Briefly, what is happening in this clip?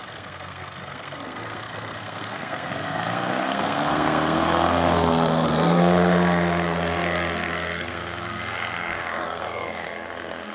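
RC scale model Harvard AT-16's engine running at low throttle as the model taxis.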